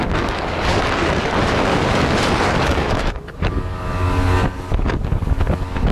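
Wind buffeting the microphone on a fast-moving jet boat. About three and a half seconds in, the wind eases for a second or so and the boat's engine shows through as a steady drone before the wind noise covers it again.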